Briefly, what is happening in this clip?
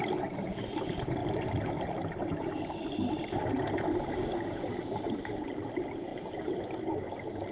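Underwater sound picked up through a diving camera: a continuous burbling wash of scuba bubbles and water noise.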